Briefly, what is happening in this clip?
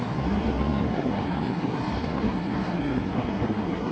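Steady rumble of a Hong Kong Light Rail train running along the track and moving away.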